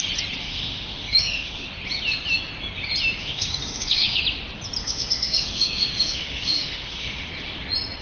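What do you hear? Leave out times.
Several songbirds singing together in a dense, overlapping chorus of chirps, short phrases and fast trills.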